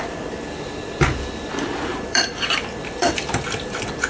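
Metal utensil stirring a thick cream cheese mixture in a glass bowl, with several sharp clinks of metal on glass, roughly one a second.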